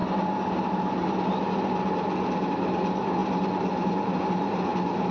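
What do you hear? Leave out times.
Electric bread slicing machine running steadily, its reciprocating blade frames buzzing with a constant hum and a steady higher whine that never changes.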